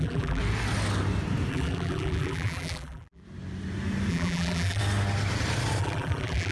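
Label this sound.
motorcycle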